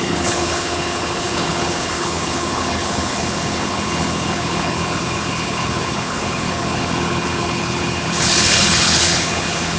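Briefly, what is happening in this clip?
D&S Quicksilver touch-free car wash machine spraying a car: a steady hiss of water jets over the hum of its pumps.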